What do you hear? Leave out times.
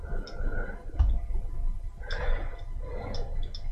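Computer mouse clicking repeatedly, with soft breathy noises close to the microphone in between.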